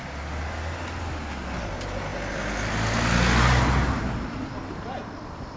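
A car passing close by: its engine hum and tyre noise grow louder, peak about three and a half seconds in, then fade away.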